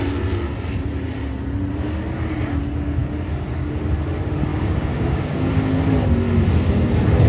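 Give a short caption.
Super Trucks racing on a dirt oval: several engines running hard, their pitch rising and falling as the trucks lap.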